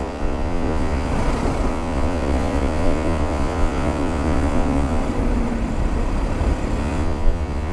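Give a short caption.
Motorcycle on the move, its engine pitch climbing and falling as it accelerates and eases off, over a steady rush of road and wind noise.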